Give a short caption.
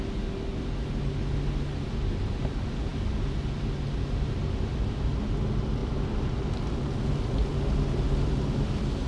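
Automatic gantry car wash heard from inside the car: a low machine hum that comes and goes over a steady rumble, with water and brushes washing over the windscreen.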